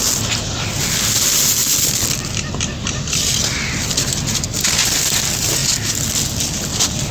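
Dry sand-cement lumps crushed and crumbled between bare hands, the grit and dust trickling down: a steady gritty hiss with sharp crackles as the lumps break.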